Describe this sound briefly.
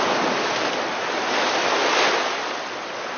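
Wind and surf.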